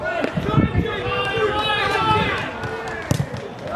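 Footballers shouting to one another on the pitch during open play, with a few sharp thuds of the ball being kicked, the sharpest about three seconds in.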